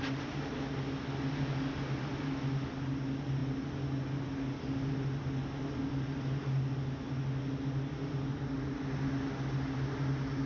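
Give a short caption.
Rows of multi-spindle thread winding machines running together: a loud, steady mechanical drone with a constant low hum.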